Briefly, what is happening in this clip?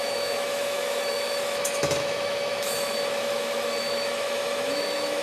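TIG welding a steel tube frame: a steady electric arc buzz with a held tone, in several separate runs with a few short knocks between them.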